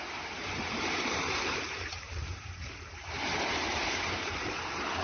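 Small waves breaking and washing up on a sandy beach, the surf swelling twice, once in the first couple of seconds and again past the middle.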